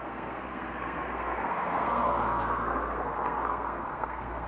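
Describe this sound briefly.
Road traffic passing.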